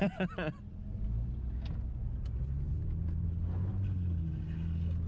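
Ford FG Falcon's engine heard from inside the cabin, running under throttle. About half a second in it picks up and grows louder, then holds a steady droning note.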